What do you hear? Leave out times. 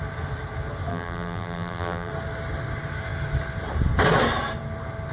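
Tracked demolition excavator running steadily, with a thin steady whine that drops out now and then, while its grab handles steel antenna tubes.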